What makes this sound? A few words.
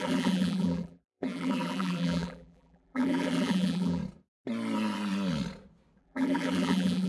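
animal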